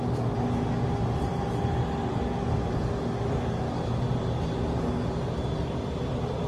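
Steady rumble of an airport people-mover train in motion, heard from inside the car, with faint steady electric whine tones over it.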